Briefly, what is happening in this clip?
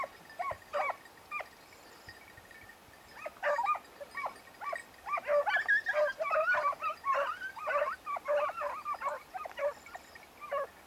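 Hunting hounds giving tongue on a hare's scent, in quick runs of yelps and bays.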